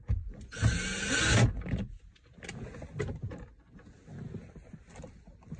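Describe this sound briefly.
Wiring harness connectors and plastic dash parts being handled: irregular clicks and knocks.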